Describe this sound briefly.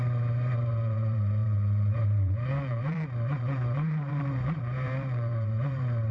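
Yamaha YZ85's 85 cc two-stroke single-cylinder engine running hard while riding a dirt trail, its pitch rising and falling again and again as the throttle is worked.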